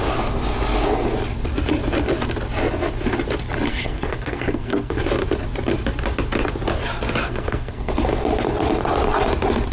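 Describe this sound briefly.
Long fingernails tapping and scratching on a cardboard Funko Pop box and its clear plastic window: quick, irregular clicks with busier flurries here and there, over a steady low hum of phone-recording noise.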